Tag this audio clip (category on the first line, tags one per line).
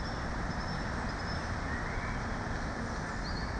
Soundscapes > Nature
sound-installation
Dendrophone
nature
natural-soundscape
data-to-sound
artistic-intervention
modified-soundscape
soundscape
field-recording
weather-data
raspberry-pi
phenological-recording
alice-holt-forest